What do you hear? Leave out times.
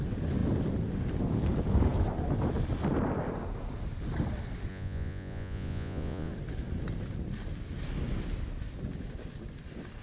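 Wind buffeting a GoPro's microphone as a ski bike slides down an icy slope, a dense rumble mixed with the hiss of the skis scraping over ice.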